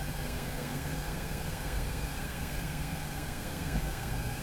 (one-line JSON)
{"title": "Lake View, Sinazongwe, Zambia - sounds in my room after dark...", "date": "2016-08-16 19:17:00", "description": "...closed doors and windows are not something I consider appealing… even though the result may be - not only acoustically, a bit worrying…. first, you'll mainly hear the alarmingly high-pitch sounds of insects... then motor sounds from the rigs on the lake begin mixing in…", "latitude": "-17.26", "longitude": "27.48", "altitude": "498", "timezone": "GMT+1"}